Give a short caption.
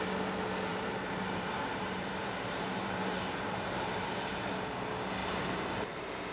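Bombardier Challenger 850's GE CF34 turbofans running at taxi power, a steady jet whine.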